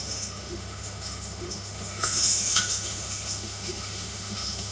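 Ginger frying in hot oil in a steel pot, a steady crackling sizzle. About two seconds in the sizzle flares louder for under a second as sliced garlic goes in and a utensil stirs it, with a sharp click of the utensil in the pot. A low steady hum runs underneath.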